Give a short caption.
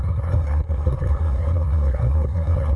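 Wind rumble on a handlebar-mounted camera's microphone with the road bike's tyre and frame noise, loud and steady throughout.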